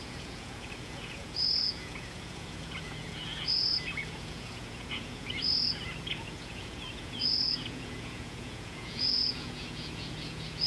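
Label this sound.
insect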